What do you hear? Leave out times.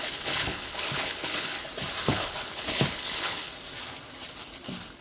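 A plastic-gloved hand working through sauce-coated noodles: wet squishing of the noodles and crinkling of the plastic glove.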